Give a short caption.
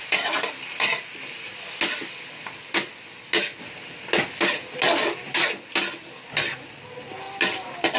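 Metal ladle scraping and knocking against a wok as chicken pieces are stir-fried over a steady sizzle.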